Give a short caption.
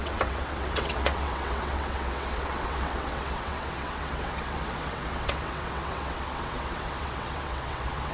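A steady high-pitched insect trill, as of crickets, runs throughout.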